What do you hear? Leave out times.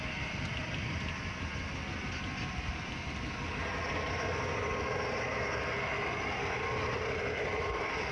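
HO-scale model train rolling on track, heard from a camera riding on one of its cars.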